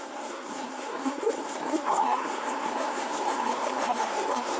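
Label finishing machine running, with a fast, even ticking and a thin steady whine that comes in about two seconds in.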